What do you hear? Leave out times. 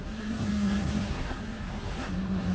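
A car driving past on the street.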